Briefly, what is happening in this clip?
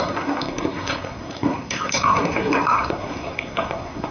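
Close-miked biting and chewing of a block of eating chalk: a wet crunch.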